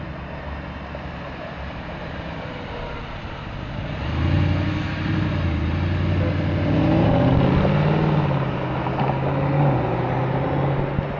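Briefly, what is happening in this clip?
Mercedes-Benz SLS AMG's 6.2-litre V8 accelerating gently past.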